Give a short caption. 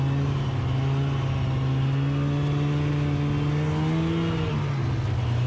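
1998 Polaris Indy 500 Classic snowmobile's two-stroke twin engine running under way. Its pitch swells and falls back several times as the throttle is opened and eased.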